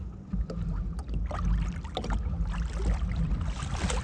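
Sea water sloshing and splashing against a fishing kayak's hull, with irregular small splashes and knocks over a steady low wind rumble on the microphone.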